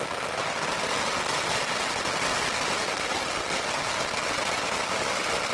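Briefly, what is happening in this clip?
Long strings of firecrackers going off in a continuous, dense crackle of rapid bangs that never lets up.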